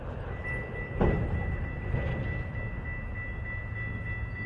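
Railroad grade-crossing warning bell ringing steadily as a high, slightly pulsing tone, the sign that the crossing is activated for an approaching train. A low rumble runs underneath, and a single loud knock comes about a second in.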